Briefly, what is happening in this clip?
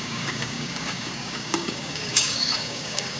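Snap-on plastic lid of a 1-litre paint tub being prised off by hand: a few sharp clicks and snaps.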